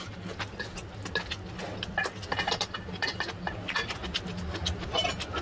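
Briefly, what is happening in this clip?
Scattered light clicks and clinks of eating at a table.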